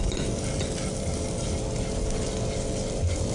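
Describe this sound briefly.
Finely chopped garlic and cumin seeds sizzling steadily in hot oil in a nonstick frying pan while a spatula stirs them.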